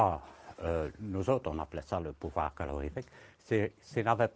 Valère Mennechez
An old worker testimony on the old furnaces of the Anderlues coke plant. We asked the workers to come back to this devastated factory, and they gave us their remembrances about the hard work in this place.
Recorded with Patrice Nizet, Geoffrey Ferroni, Nicau Elias, Carlo Di Calogero, Gilles Durvaux, Cedric De Keyser.
Anderlues, Belgium, March 2009